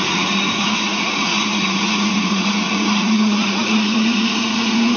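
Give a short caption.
Gendarmerie helicopter starting up: the turbine's whine climbs slowly in pitch as the main rotor spins up, over a steady hiss of engine noise.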